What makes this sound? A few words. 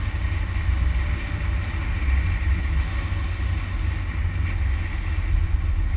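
vehicle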